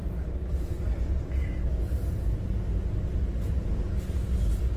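Steady low rumble and hum of a moving passenger vehicle heard from inside the cabin.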